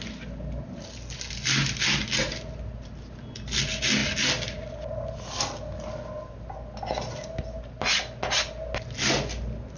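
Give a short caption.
Chef's knife chopping a bunch of garlic chives on a plastic cutting board: sharp, irregular knocks of the blade on the board, often two or three in quick succession with short pauses between.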